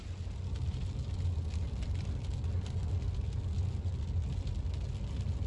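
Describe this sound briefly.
Car driving in heavy rain, heard from inside the cabin: a steady low rumble of road and engine, with rain pattering on the windshield.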